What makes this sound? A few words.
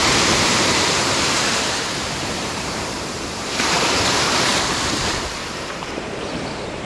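surf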